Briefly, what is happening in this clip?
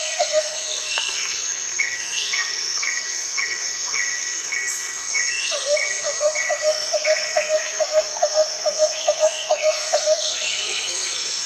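Rainforest ambience: many birds calling with rapid chirps and falling whistles over a steady high buzz of insects.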